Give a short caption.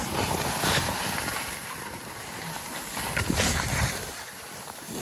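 Skis hissing and scraping through snow in a run of turns, rising and falling with each turn, with wind rushing over the phone's microphone. A few short knocks.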